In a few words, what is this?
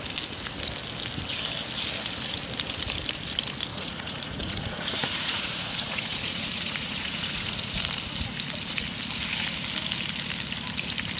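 frying fish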